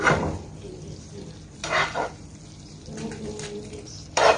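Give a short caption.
Metal spoon stirring and scraping foamy caramel syrup in a non-stick frying pan, in irregular short strokes over a faint bubbling hiss.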